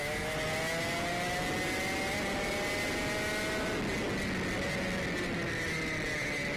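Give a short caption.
Komet K77 two-stroke kart engine at racing speed, loud and close.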